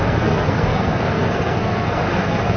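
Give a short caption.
Off-road truck's engine running steadily at an even pitch.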